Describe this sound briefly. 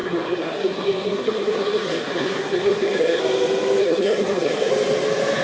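Electric commuter trains at a platform, their traction motors whining and rising steadily in pitch as they accelerate away, with wheels rumbling on the rails.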